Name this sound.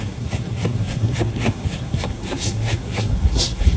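pencil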